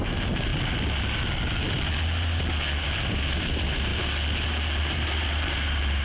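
Heavy diesel mining machinery running steadily and loudly: a hydraulic mining shovel working as it loads a large rigid haul truck, a continuous low engine drone.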